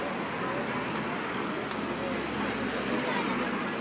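City road traffic noise, with a vehicle passing whose low rumble swells in the middle and fades near the end.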